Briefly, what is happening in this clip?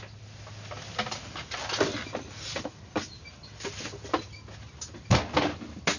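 Camping gear being loaded into an SUV's cargo area.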